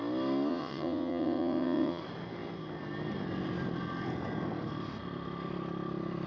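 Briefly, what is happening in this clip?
Pit bike's small single-cylinder four-stroke engine being ridden on a dirt trail, its pitch rising and falling with the throttle.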